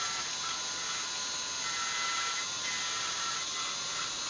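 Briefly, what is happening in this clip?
Milling machine spindle running a 6 mm carbide three-flute end mill at about 1000 RPM, hand-fed through a slot in metal: a steady whine with the sound of cutting.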